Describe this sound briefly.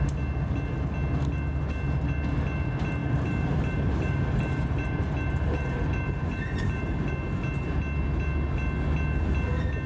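Freight train passing.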